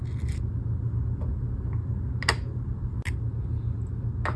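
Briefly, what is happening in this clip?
Kinetic sand being pressed and worked by fingers around a heart mould.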